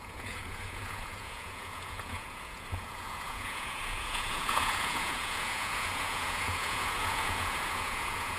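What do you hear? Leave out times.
Water splashing and sloshing around a sit-on-top kayak.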